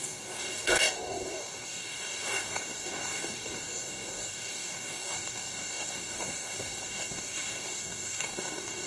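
Steady high chirring of insects in the background, with one sharp metallic clank of the steel cooking pot about half a second in.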